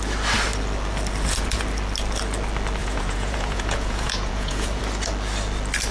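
Wood-carving knife cutting into wood: a handful of faint, crisp snicks scattered through, over a steady low hum.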